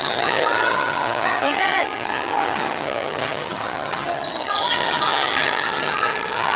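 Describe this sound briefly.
Live basketball game sounds echoing in a gym: a ball dribbling, sneakers squeaking on the hardwood court, and players' and onlookers' voices.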